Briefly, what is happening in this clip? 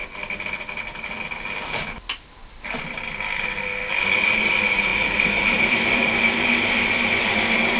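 Tri-ang Hornby model train running on sectional track: a steady electric-motor whine over the rattle of wheels on rail.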